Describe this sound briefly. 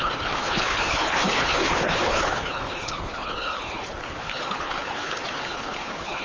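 Ocean surf.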